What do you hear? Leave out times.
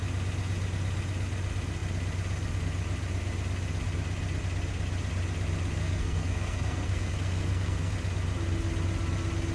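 Ford F-1 pickup's engine idling with a steady low drone.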